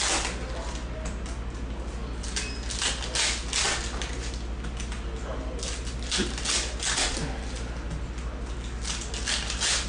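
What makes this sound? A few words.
trading cards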